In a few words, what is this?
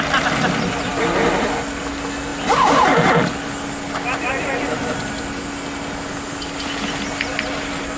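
voices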